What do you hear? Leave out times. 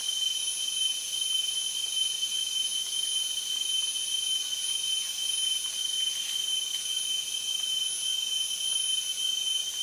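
Steady, unbroken chorus of forest insects: a high shrill held at several pitches at once.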